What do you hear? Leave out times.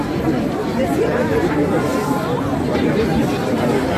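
Steady chatter of several people talking at once, with no single voice standing out.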